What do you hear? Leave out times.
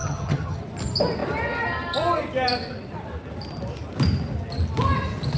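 A basketball bouncing repeatedly on a hardwood gym floor during live play.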